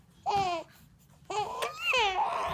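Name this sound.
child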